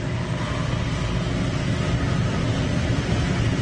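Steady rushing hum of shop machinery running continuously, heaviest in the low end, with no single event standing out.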